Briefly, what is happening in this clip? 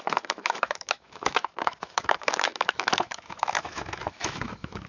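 Clear plastic blister packaging and its cardboard backing crinkling and crackling as they are handled and pried apart by hand, in a dense, irregular stream of crackles with a few brief pauses.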